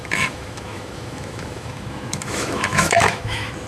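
Mostly quiet room with faint clicks of a red plastic toy tube being handled, and a brief louder click or knock about three seconds in.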